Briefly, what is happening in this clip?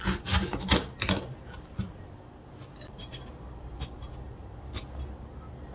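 A kitchen knife cutting through a netted melon and knocking on a plastic cutting board.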